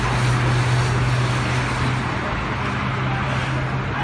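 City street traffic noise with a steady low engine drone.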